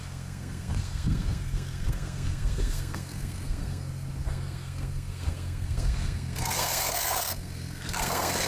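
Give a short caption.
Masonry tools scraping wet mortar along a row of concrete foundation blocks.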